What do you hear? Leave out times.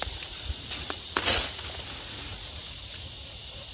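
Light rustling and footsteps in dry undergrowth: a few faint clicks.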